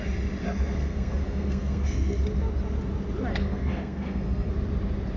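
A steady low hum, with a sharp click at the start and another nearly three and a half seconds in.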